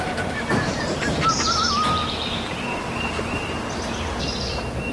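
Wild birds calling in woodland: a short high chirp repeated at a steady pace throughout, with a brief wavering call and some higher twittering about a second in.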